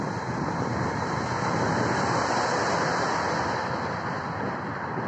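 Steady rush of road and wind noise from a vehicle moving slowly through city traffic, with wind buffeting the microphone.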